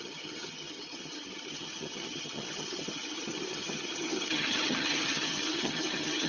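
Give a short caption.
Electric wood lathe running while a gouge cuts the spinning wooden vase blank: a steady motor hum under the hiss of the tool shaving the wood.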